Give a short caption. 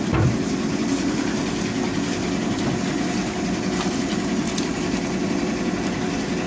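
A silicone spatula stirring a thick meat stew in a nonstick pan.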